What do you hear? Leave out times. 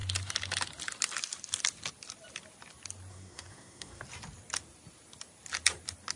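Clear plastic protective wrap crinkling and rustling, with scattered clicks and knocks, as a roof crossbar and its clamp foot are handled and fitted onto a car roof.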